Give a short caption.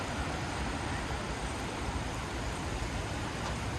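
City street ambience: a steady low rumble of road traffic.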